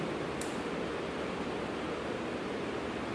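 Steady background hiss of room tone, with no distinct source, and one faint click a little under half a second in.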